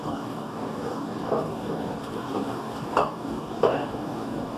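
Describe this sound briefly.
Dishes being washed by hand in a kitchen sink: water splashing while dishes and utensils clink and knock against each other and the basin.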